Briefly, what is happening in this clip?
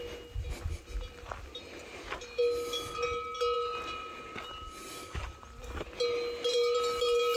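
A cowbell on grazing cattle ringing in irregular bouts as the animal moves.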